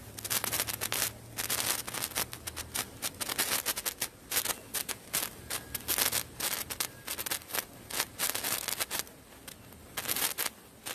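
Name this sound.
sparkler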